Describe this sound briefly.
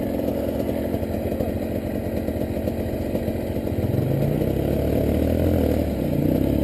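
Dirt bike engine revved and eased in repeated bursts of throttle over rough rocky ground.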